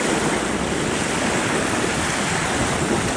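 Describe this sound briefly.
Choppy river waves washing steadily, with wind gusting across the microphone in slow swells.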